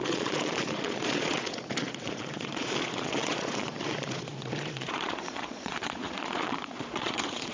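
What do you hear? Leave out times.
Tent fabric and stuff sacks rustling and crinkling in irregular handfuls as they are pressed, rolled and compressed while packing a tent away.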